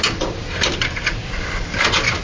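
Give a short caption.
Thin aluminum fascia being slid into place behind the roof's metal trim: a scatter of light clicks, crinkles and scrapes as the sheet metal flexes and rubs.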